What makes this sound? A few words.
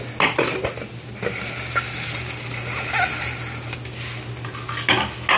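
enclosure handling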